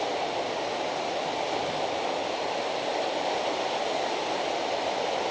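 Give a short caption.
Steady, even rushing of flowing river water.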